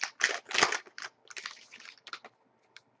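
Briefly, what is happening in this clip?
Trading-card foil pack wrappers crinkling and cards being handled and slid through the fingers.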